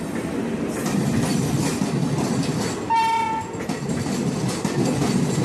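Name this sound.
train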